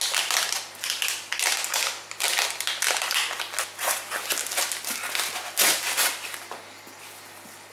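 Foam packaging wrap crinkling and rustling under handling as a boxed smartphone is unwrapped, with a louder thump about five and a half seconds in. The sound thins out near the end.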